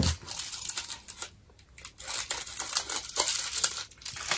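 Small plastic packets of diamond-painting drills crinkling as hands handle them, in uneven bursts with a short pause about one and a half seconds in.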